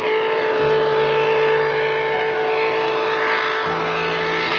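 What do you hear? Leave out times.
Open racing motorboat's engine running flat out at a steady high-pitched drone, its pitch holding level, with the rush of the hull through the water beneath it.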